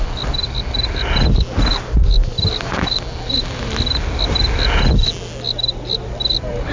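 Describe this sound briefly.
Experimental ambient composition.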